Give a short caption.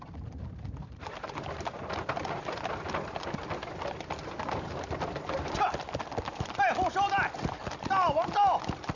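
Horses' hooves clip-clopping on stone paving as a mounted escort and carriage move.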